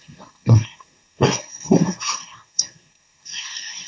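Three short puffs of breath blown through a straw onto wet acrylic paint, the first the loudest, followed by a single small click.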